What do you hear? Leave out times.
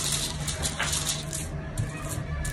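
Thin gold transfer foil crinkling and rustling as fingertips press and rub it down onto glued velvet fabric, in irregular small crackles.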